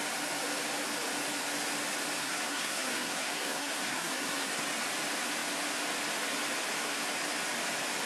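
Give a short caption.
Rubber knitted-hose production line running: an even machine hiss with a low steady hum under it, from the hose knitting machine and rubber extruder at work.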